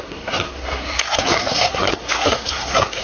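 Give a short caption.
Fluffy crushed ice crunching as it is bitten and chewed, close to the microphone, in a dense run of crisp crackles.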